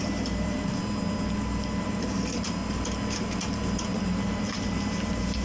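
ATM card reader taking in a bank card and reading it: scattered short mechanical clicks over a steady electrical hum.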